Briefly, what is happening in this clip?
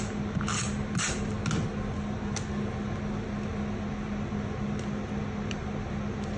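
Paper and chipboard pieces being handled and pressed onto a scrapbook page on a tabletop.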